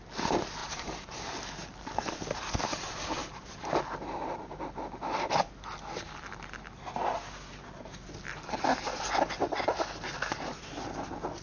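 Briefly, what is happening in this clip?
Handling of a small cardboard box.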